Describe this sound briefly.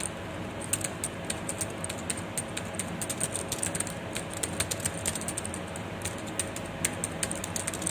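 Typing on a keyboard: quick, irregular key clicks in runs, with a couple of short pauses.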